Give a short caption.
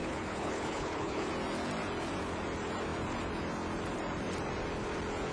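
Dirt bike engine running under the rider.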